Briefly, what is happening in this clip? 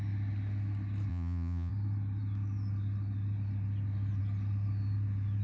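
Fendt 409 Vario tractor's four-cylinder diesel running at a steady speed while mowing with a Pöttinger mower: a constant low drone.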